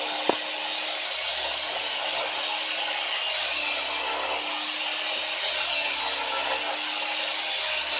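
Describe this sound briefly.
Angle grinder running as a CNC spindle, driving a 2 mm milling cutter through aluminium under coolant: a steady high-pitched whine over dense cutting noise.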